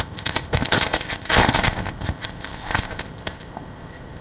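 Foil wrapper of an Upper Deck hockey card pack being torn open and crinkled by hand, a run of sharp crackles with the loudest about one and a half seconds in. The crinkling stops a little over three seconds in.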